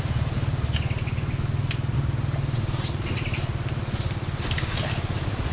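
Rustling and crackling of leaves and undergrowth, sparse at first and growing dense near the end, over a steady low hum.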